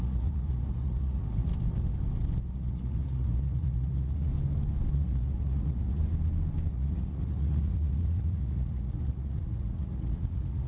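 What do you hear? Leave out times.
1947 Bombardier snowmobile's engine running under way, heard from inside its cabin.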